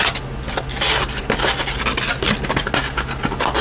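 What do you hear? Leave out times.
Sandpaper rubbed by hand over a resin 3D-printed part in quick runs of short back-and-forth strokes, finer sanding after rough filing.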